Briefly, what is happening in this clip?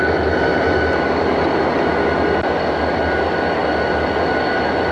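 Canadian National freight train rolling past close by: a steady rumble of wheels and diesel locomotives, with a thin steady whine above it.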